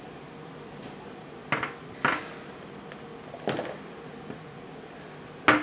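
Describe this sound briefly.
Whole raw potatoes and carrots set down one at a time on an enamelled steel baking tray: a dozen or so separate knocks and clunks at irregular intervals, over a low steady hum.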